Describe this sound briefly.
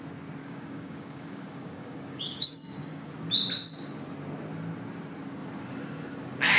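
Congo African grey parrot whistling.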